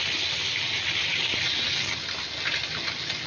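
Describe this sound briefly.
Fish steaks shallow-frying in hot oil in a nonstick pan.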